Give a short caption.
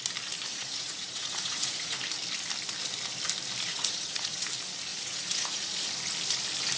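Sliced onions and green chillies sizzling steadily in hot oil in a kadai, stirred with a steel ladle.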